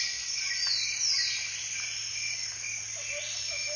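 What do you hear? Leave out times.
Jungle ambience: a steady, rapidly pulsing insect trill throughout, a frog chorus croaking in stretches, and scattered bird calls with quick descending notes.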